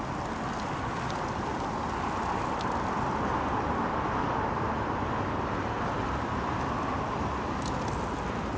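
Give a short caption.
Steady road noise of tyres on wet asphalt, swelling and easing slowly, with a few faint clicks.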